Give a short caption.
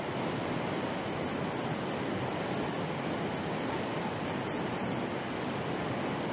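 Water rushing steadily down a low concrete weir spillway.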